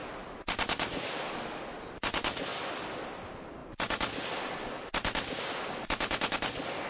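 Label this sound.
machine gun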